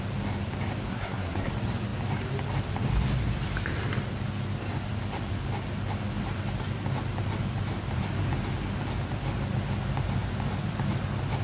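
Coloured pencil scratching on paper in short, quick, repeated strokes, a few a second, faint over a low steady hum.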